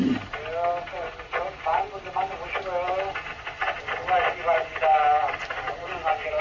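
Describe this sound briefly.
A voice coming over an amateur radio transceiver's speaker, thin and narrow-band.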